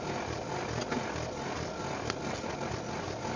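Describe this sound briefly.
Steady mechanical running noise, like a small engine or motor, with a few sharp clicks along the way.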